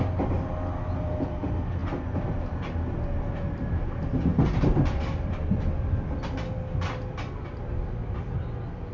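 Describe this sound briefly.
Running sound inside a JR East 205 series 5000 subseries motor car with Toyo IGBT-VVVF drive, under way at speed. The wheels clack over rail joints now and then, over a steady hum from the drive under the floor that slowly eases down in pitch.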